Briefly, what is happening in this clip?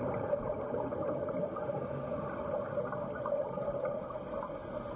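Underwater sound of a scuba diver breathing through a regulator.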